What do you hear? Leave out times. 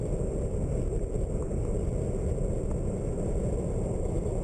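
Steady wind rush and road noise of a vehicle driving at speed, picked up at the cab's open side window.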